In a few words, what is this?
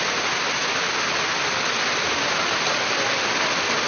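rain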